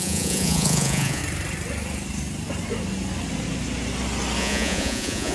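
Motor scooter engine running close by, loudest about half a second in, then a steady engine hum.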